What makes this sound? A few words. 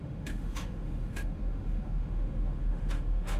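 rumble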